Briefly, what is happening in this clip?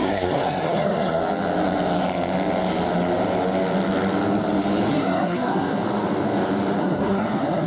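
Several 125cc dirt-track racing motorcycles running at race speed. Their engines overlap in a steady loud drone that rises and falls in pitch as the riders go on and off the throttle through the turns.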